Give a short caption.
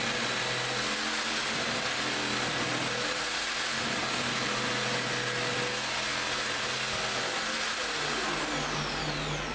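Corded electric jigsaw sawing through a kitchen worktop, a steady loud motor whine with blade chatter.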